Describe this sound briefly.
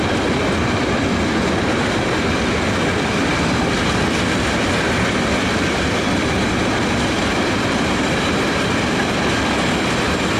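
Container wagons of a freight train rolling past at speed close by.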